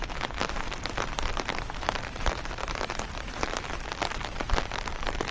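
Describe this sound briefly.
Steady rain falling, a dense, even patter of individual drops that keeps on without a break.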